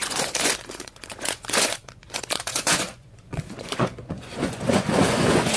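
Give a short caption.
Clear plastic bags of Lego bricks crinkling as they are handled.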